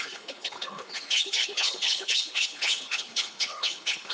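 Baby macaque giving a rapid run of short squawking calls, about five a second.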